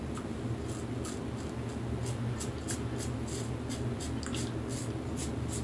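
Merkur 34C double-edge safety razor scraping through lathered stubble in quick, short strokes, several a second, with a faint scratchy rasp on each stroke.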